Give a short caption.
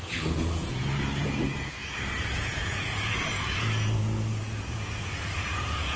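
Tuk-tuk (auto rickshaw) engine running and revving through traffic, heard from the open passenger cab, the engine pitch rising and falling several times as it speeds up and slows. These things rattle.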